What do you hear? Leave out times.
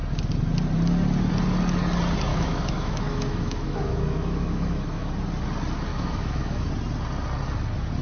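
City street traffic heard from a moving motorbike: engines running and steady road rumble.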